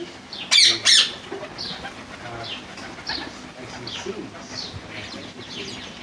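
Rose-ringed parakeets chattering: a string of short, high, falling calls about twice a second, with two loud, harsh squawks in quick succession about half a second in.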